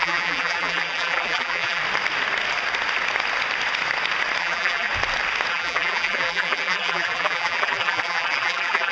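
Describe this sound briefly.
A large audience applauding steadily in a theatre hall, a long ovation.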